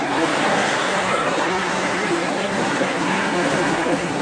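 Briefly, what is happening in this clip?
Dirt late model race cars' V8 engines at racing speed on a dirt oval, several engines overlapping, their pitch rising and falling as the cars run through the corners and down the straights.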